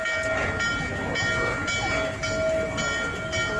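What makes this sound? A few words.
locomotive bell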